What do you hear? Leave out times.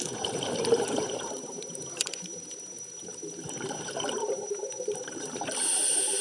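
Scuba diving underwater.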